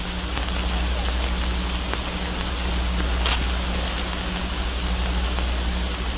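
Steady hiss and low hum of an old archival film soundtrack, with a few faint crackles, one of them about three and a half seconds in.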